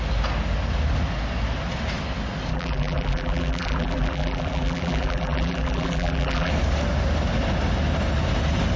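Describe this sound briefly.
2M62U two-section diesel locomotive running with its 14D40 two-stroke diesel engines, the heavy low rumble growing louder as it approaches hauling freight wagons.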